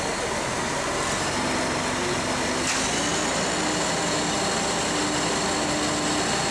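Hitachi hydraulic excavator's diesel engine running steadily under a constant wash of machine noise.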